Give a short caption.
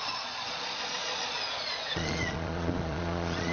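Corded electric drill boring through wooden wall framing, running low and steady under load.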